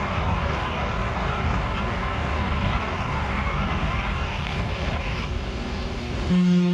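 Belt sander running with the curved edge of a mahogany board held against its belt, a steady sanding noise. About six and a half seconds in it gives way to a random orbital sander running with a steady, even-pitched hum.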